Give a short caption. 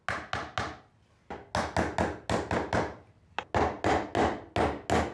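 Metal-headed hammer knocking the glued dovetail joints of an oak box home, wood struck directly.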